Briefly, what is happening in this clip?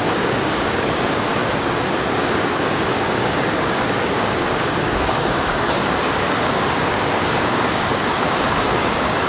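Steady rushing hiss of water with no pauses; its upper tone shifts a little several times.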